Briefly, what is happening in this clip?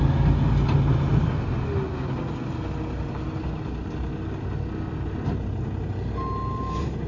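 Diesel engine of a Peterbilt 567 tri-axle dump truck running and revving as it manoeuvres.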